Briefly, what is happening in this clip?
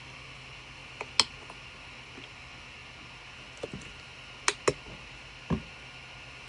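A handful of sharp clicks and taps from handling the 3D printer's build sheet and a squeeze bottle of cleaning liquid, over a steady background hiss.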